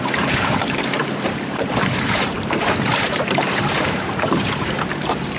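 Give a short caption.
Small boat under way on a lake: a steady low motor hum with water lapping and splashing against the hull.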